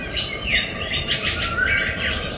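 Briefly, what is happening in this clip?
Birds chirping and calling.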